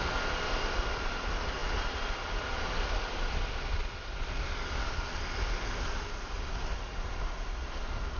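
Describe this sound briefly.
Steady wind rumble on the microphone mixed with a two-wheeler's engine and road noise while riding along a road.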